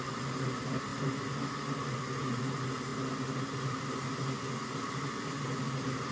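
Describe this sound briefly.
Electric countertop blender running steadily, its motor whirring as it blends a full jar of cantaloupe shake.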